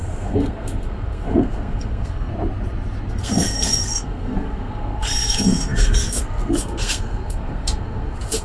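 Motorized shower-card reader briefly whirring twice as it draws in and then pushes out a shower card, over the steady low rumble of the moving sleeper train.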